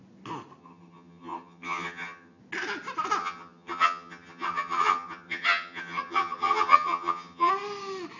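Baby laughing hard, in repeated bursts of belly laughs that start about a second in and come thicker and louder. A drawn-out squeal of laughter comes near the end.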